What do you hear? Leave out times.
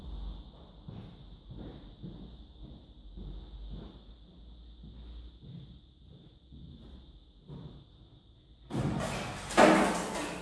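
Stripped Austin-Healey 3000 steel body shell being rolled over on a rotisserie.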